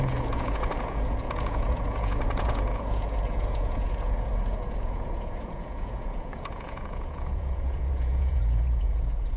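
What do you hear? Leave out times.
Car driving along a wet road, heard from inside the cabin: steady engine and tyre noise.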